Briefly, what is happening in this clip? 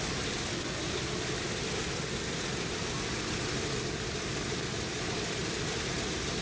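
Boeing B-17's four Wright R-1820 Cyclone nine-cylinder radial engines idling together on the ground after start-up, a loud, steady running sound with no change in speed.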